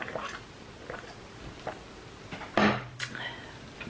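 Soft gulping and swallowing of water from a drinking glass, a few faint clicks, then about three seconds in a glass tumbler is set down on the table with one sharp knock and a brief low ring.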